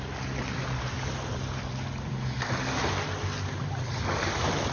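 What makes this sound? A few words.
waves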